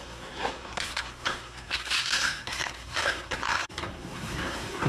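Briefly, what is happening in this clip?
Irregular rustling, clicking and knocking of objects being handled and stuffed into a backpack and under clothing.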